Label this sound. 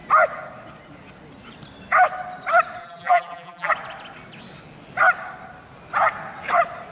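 dog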